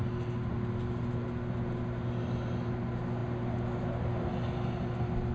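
A washing machine running: a steady low hum that holds level throughout.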